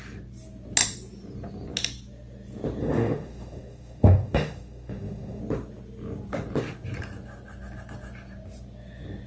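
Scattered small clicks, taps and rubs from makeup tools and products being handled, the loudest a dull thump about halfway through, over a steady low hum.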